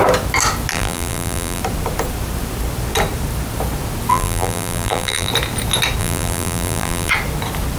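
Scattered light clicks and taps of small metal parts being handled on a mini lathe's tailstock: a screwdriver, screws and a small milled bracket. A quick run of clicks comes about four and a half to five and a half seconds in.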